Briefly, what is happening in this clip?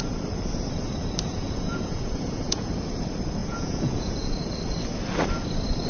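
Night insect chorus of crickets: a continuous high-pitched pulsing trill.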